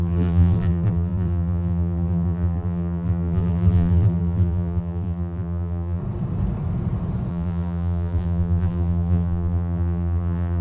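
Steady low rumble of a car's engine and tyres heard from inside the cabin while driving, with occasional faint clicks.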